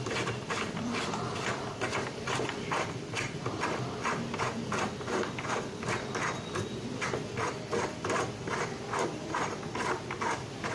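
Plastic nut being screwed by hand onto the threaded float-valve inlet of a plastic toilet cistern. It gives a faint run of quick clicks and plastic rubbing, about two or three a second.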